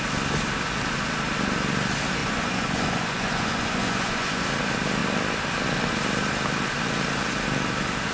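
Balinese kitten purring, a steady low rumble that swells and eases in slow cycles.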